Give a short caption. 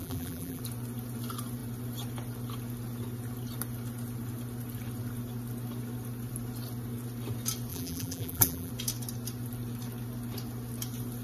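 Battered onion rings frying in hot oil in a cast iron skillet, a steady sizzle over a low hum.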